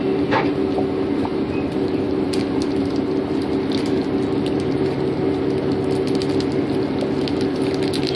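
Tomato sauce simmering in a pot while a silicone spatula stirs and scrapes through it, with scattered soft ticks and pops. A steady low hum runs underneath.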